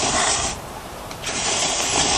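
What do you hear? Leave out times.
A person slurping instant ramen noodles off chopsticks: five hissing slurps.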